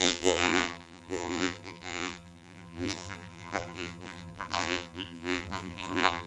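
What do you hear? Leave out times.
Close-up chewing of crunchy French Toast Crunch cereal in milk: irregular crisp crunches from mouthfuls.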